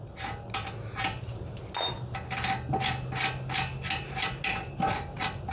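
Steel tool scraping and tapping against the staked collar of a wheel hub's spindle nut in short repeated strokes, about three a second, each with a faint metallic ring, and one sharper clink about one and a half seconds in. The tool is straightening out the nut's crimped anti-back-out indentation so the nut can be removed.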